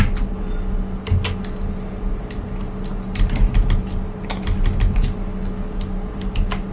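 Computer keyboard keys clicking in short irregular runs as someone types, over a faint steady low hum.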